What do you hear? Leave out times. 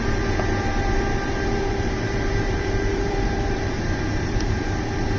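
Steady electrical hum of running lab instruments, a few even tones over a low rumble and faint hiss.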